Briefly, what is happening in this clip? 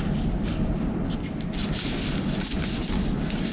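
Tree-bark fibre threads and wooden loom parts on a backstrap loom rubbing and scraping as the cloth is woven.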